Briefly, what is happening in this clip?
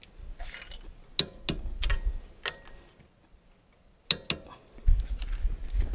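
Torque wrench ratcheting on the wheel-spacer lug nuts as they are torqued to 100 foot-pounds.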